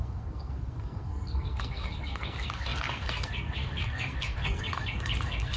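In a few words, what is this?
bird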